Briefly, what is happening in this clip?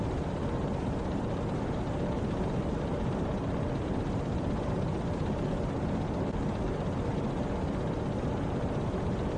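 Diesel engines of a U-boat's engine room running steadily: a loud, unchanging low drone with a faint steady hum in it.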